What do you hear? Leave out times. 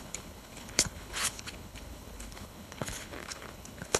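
A stack of baseball trading cards being flipped through by hand, each card slid from the front to the back: faint scattered slides, rustles and small clicks of card stock.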